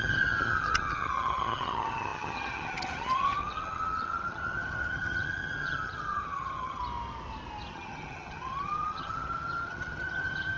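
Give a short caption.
Emergency vehicle siren on a slow wail, from an AMR ambulance-service Ford Expedition running with lights.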